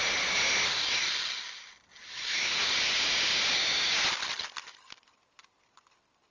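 Drone motors and propellers running loud with a steady high whine, dipping briefly about two seconds in, then cutting out about four seconds in. A few sharp clicks follow, then only a faint hiss.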